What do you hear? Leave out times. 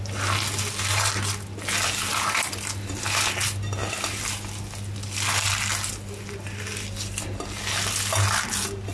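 Hands kneading raw ground-beef köfte mixture in a glass bowl: faint, irregular squishing and slapping of the meat, now and then against the glass.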